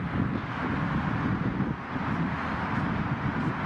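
Wind buffeting the microphone outdoors: a rough, fluttering low rumble over a steady hiss.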